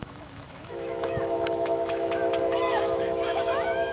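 A horn sounding one long, steady chord of several tones. It starts about a second in and holds for about three seconds before cutting off.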